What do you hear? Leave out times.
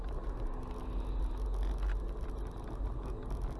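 Dashcam recording of a car's road noise on a wet road: a steady low rumble of tyres and engine.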